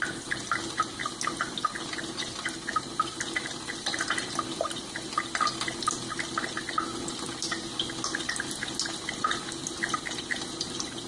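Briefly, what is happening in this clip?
Thin stream of water running from a kitchen faucet into a stainless steel sink while a tabby cat laps at it.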